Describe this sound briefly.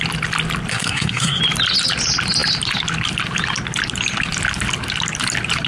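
Small recirculating fountain birdbath trickling and dripping steadily over its stone into the basin.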